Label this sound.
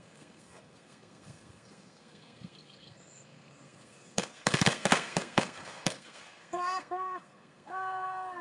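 firecrackers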